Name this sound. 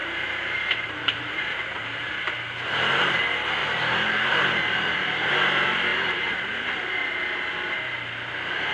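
UTV engine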